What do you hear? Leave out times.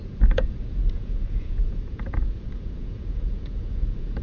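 Low rumble of wind on a small action-camera microphone.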